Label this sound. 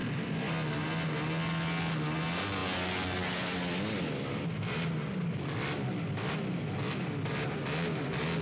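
motorcycle engine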